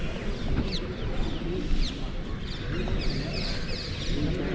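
Birds calling outdoors, a run of short, high, downward-sliding chirps that crowd together around the middle, over a low murmur of people's voices.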